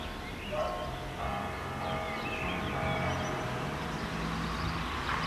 via Marzorati, Nerviano (Milan), campane, traffico e uccelli dietro al municipio
Campane, traffico, uccelli nel parco dietro al Municipio